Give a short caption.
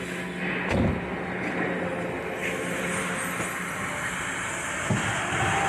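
Subaru EJ203 2.0-litre flat-four engine idling steadily.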